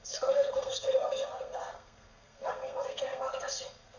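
Speech only: a young woman's voice from the anime's Japanese dialogue, two quiet, thin-sounding phrases with a short pause between them.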